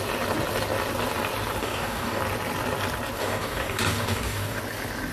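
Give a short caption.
Rice and chopped onions in oil and water bubbling and sizzling in a hot frying pan.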